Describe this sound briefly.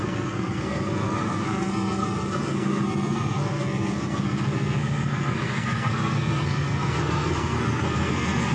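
Diesel-electric locomotive approaching and passing with a local train.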